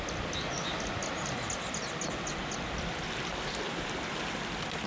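Steady rush of turbulent water in a hydro dam's tailwater, with a short cluster of sharp clicks about five seconds in.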